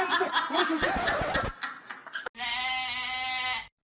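A sheep bleating once in a long, steady call in the second half, after a person's voice in the first second and a half.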